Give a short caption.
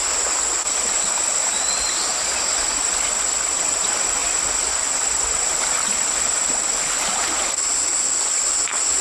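Steady high-pitched buzz of insects over the flow of a shallow stream, with a few small splashes as hands and legs move in the water.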